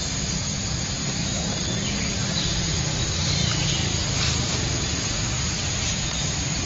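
Outdoor forest ambience: a steady, high-pitched insect drone over a low rumble, with a few faint clicks.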